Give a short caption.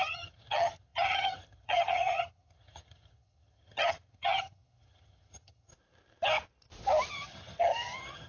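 Rabbit-hunting hounds giving voice on a rabbit's trail: an irregular run of barks and longer drawn-out bawls, some falling in pitch, with short lulls.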